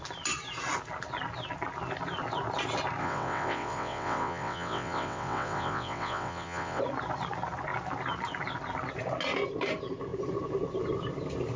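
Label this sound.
cooking pot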